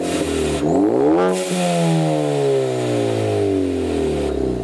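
2015 Ford Focus ST's turbocharged 2.0-litre four-cylinder, heard through a Cobb Stage 3 turbo-back exhaust with catted downpipe, revved at standstill. The revs climb quickly about a second in, then fall slowly back down over the next three seconds, with a hiss over most of the fall.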